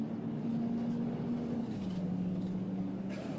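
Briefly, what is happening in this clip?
Volvo B10BLE bus heard from inside the saloon while driving, its engine and cooling fan giving a steady drone.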